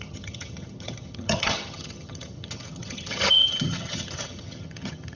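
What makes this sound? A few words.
plastic bag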